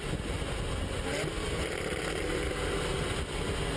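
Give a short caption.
Porsche Carrera's flat-six engine heard from inside the cabin over heavy wind and road roar at around 300 km/h, easing off as the car slows.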